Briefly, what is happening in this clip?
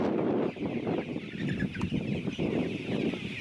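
A flock of brown chickens clucking and calling together in a dense, continuous chatter.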